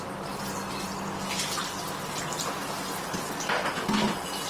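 Kitchen tap water running and dripping into a sink during dishwashing, with two sharp knocks of dishware against the sink in quick succession near the end.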